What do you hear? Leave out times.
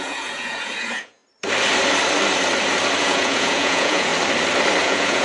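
Electric mixer grinder (mixie) grinding cooked rice with a little water into a paste.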